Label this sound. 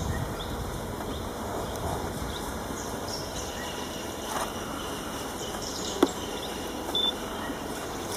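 ambience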